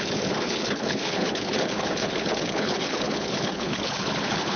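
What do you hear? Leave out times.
Dense hail and rain pelting the car's roof and windshield, heard from inside the car as a loud, steady drumming.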